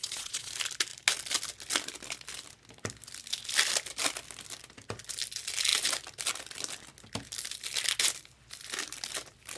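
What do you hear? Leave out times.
Foil wrappers of 2024 Bowman Chrome Mega Box card packs crinkling and tearing as they are ripped open by hand, again and again in spells of rustling.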